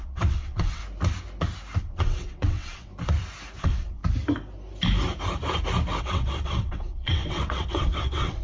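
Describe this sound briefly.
Hands patting, pressing and rubbing a sheet of pastry dough flat on a floured stone countertop.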